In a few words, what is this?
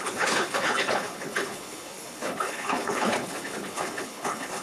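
model train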